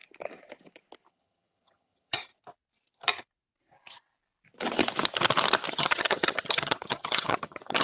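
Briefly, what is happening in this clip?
Crinkling and rustling of plastic snack packaging as chocolate chips are taken out and handled. It comes in several bursts.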